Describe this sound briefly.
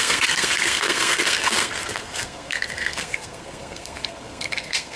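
Bubble wrap and plastic bagging crinkling and crackling as a plastic toy figure is unwrapped by hand, with frequent sharper crackles.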